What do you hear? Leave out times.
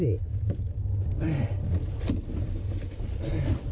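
Hands rummaging through rubbish in a dumpster, with plastic bags, cardboard and packing foam rustling and crinkling in frequent short clicks and knocks, all over a steady low hum.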